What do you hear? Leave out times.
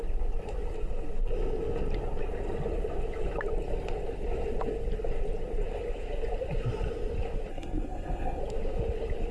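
Muffled underwater sound of a swimming pool picked up by an action camera in its waterproof housing: a steady hum with scattered sharp knocks and clicks.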